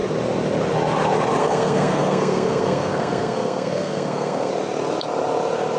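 Distant engine drone that swells and then slowly fades, with a single sharp click about five seconds in.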